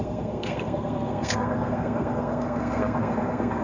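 Fishing boat's engine running steadily at idle, a low even hum. A single sharp click about one and a half seconds in.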